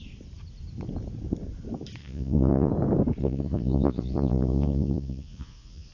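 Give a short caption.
Wind buffeting the microphone in irregular low rumbles.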